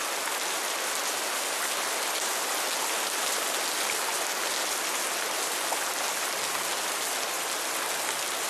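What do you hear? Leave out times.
Heavy rain falling steadily, an even hiss of countless drops.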